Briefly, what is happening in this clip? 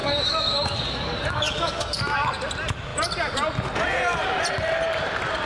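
Game sounds in a basketball gym: crowd voices and shouts, with a basketball dribbled on the hardwood floor.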